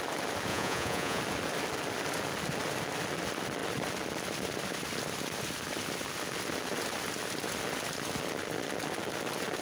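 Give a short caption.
Heavy rain falling steadily on shallow floodwater, mud and water-hyacinth leaves, a dense even hiss of drops.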